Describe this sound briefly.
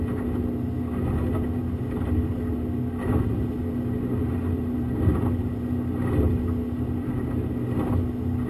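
Outboard motor running steadily at speed, a constant drone, with water rushing past the hull and frequent irregular knocks as the hull hits the chop.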